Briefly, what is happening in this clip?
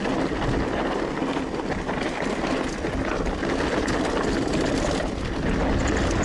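Mountain bike riding down a dirt trail.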